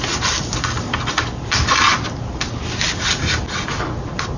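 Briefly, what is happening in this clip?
A small knife cutting raw bacon on a plastic cutting board.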